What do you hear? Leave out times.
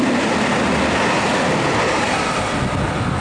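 A KiHa 261 series diesel limited express runs through the station at speed.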